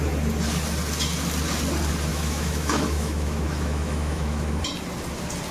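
Eggs frying in a kadai on a gas stove, a faint steady sizzle with a few light clicks. Under it runs a steady low electrical hum that cuts off about five seconds in.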